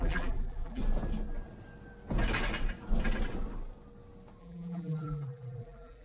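Mechanical noises aboard a MAN Lion's City hybrid city bus: four loud bursts in two pairs, then a softer low hum about four and a half seconds in.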